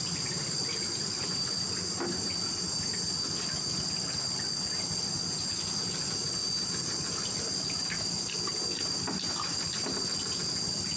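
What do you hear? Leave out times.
Steady, high-pitched drone of an insect chorus with no break, with faint scattered handling clicks and rustles.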